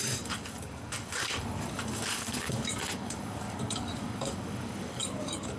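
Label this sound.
hammer and chisel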